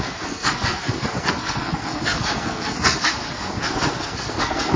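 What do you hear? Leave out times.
A train running on rails: steady running noise with many quick clicks throughout.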